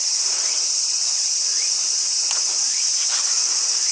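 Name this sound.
insects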